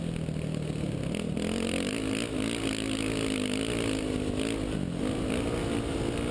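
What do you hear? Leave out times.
Dirt bike engine running hard under way.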